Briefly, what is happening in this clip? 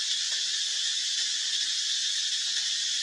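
Steady, high-pitched drone of an insect chorus.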